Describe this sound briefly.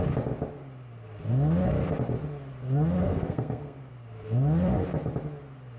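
Audi S5's turbocharged V6 cold-starting.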